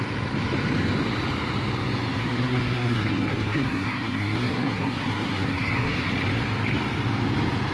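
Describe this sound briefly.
Heavy-haul Volvo FH16 tractor unit's big diesel engine running steadily at low revs as it creeps forward pulling a 700-tonne load.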